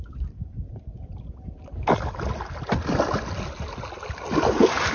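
A large blue catfish thrashing and splashing at the water's surface as it is netted beside the boat. The choppy splashing starts about two seconds in and is loudest near the end.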